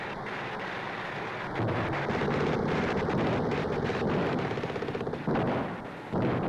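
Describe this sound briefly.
Battle noise of infantry combat: dense rifle and machine-gun fire mixed with explosions, almost without pause.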